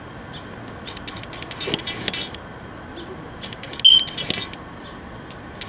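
Light clicks and rattles of small plastic makeup containers being handled and opened, in two short clusters, with one brief high-pitched chirp about four seconds in.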